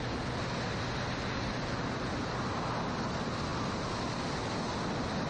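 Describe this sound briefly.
Single-engine aerobatic propeller plane in flight: a steady engine and propeller drone under a heavy rush of wind.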